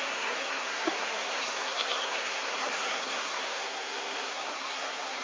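Steady rushing of a river far below, with a few faint high bird chirps about two seconds in and a single click about a second in.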